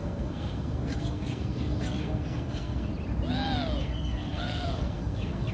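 Birds calling: two drawn-out calls about a second apart near the middle, each rising then falling in pitch, with short thin chirps scattered around them.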